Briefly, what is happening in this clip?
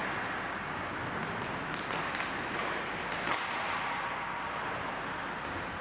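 Ice hockey play: skate blades scraping and hissing on the ice in repeated swells, with scattered sharp clicks of sticks and puck.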